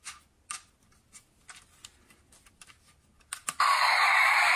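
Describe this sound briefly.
Light plastic clicks and taps as a plastic toy helicopter is picked up and handled.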